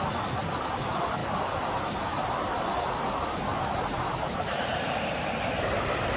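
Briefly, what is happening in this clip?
Insects calling.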